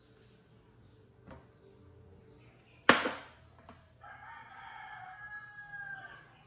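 A single sharp knock about a third of the way in, as the sugar shaker is set down on the table. Then a rooster crows, fainter, for about two seconds, its call falling away at the end.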